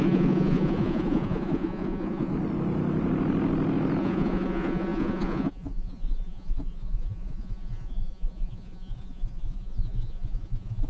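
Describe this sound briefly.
Supermarine Spitfire's V12 piston engine and propeller running at taxi power.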